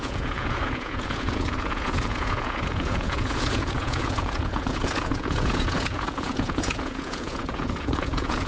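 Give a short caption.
Enduro mountain bike ridden fast down rough singletrack: wind rumbling on the on-board camera's microphone, with a continuous clatter of tyres, chain and suspension knocking over rocks.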